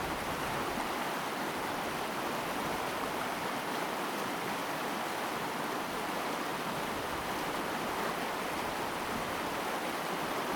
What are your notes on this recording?
In the river bed, traffic sound, Stream sound, Zoom H2n MS+XY